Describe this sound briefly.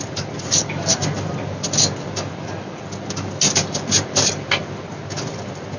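Scissors snipping through folded paper: irregular short, sharp snips, some in quick pairs.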